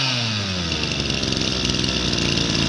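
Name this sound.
brush cutter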